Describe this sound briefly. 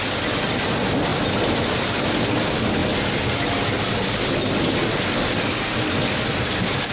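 Steady rain falling: a dense, continuous patter of drops, heavy in the low end, that swells and eases slightly without letting up.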